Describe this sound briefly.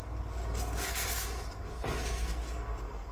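Paper towel rustling and crinkling as an oil-soaked filter element and its plastic housing are wiped by hand.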